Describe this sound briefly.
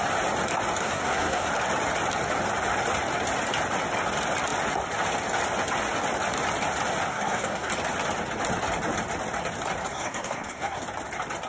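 Heavy hailstorm: a dense, steady clatter of hailstones and rain pelting down.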